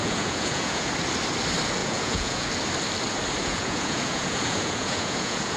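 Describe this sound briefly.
Whitewater rapids rushing loudly and steadily around a kayak running them, heard close up, with a few brief knocks.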